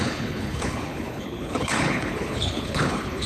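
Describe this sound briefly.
A squash rally.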